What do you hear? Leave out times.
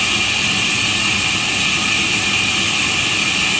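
Sawmill band saw running steadily, its blade ripping wooden planks into battens as they are fed through, with a loud, high-pitched whine over the noise of the cut.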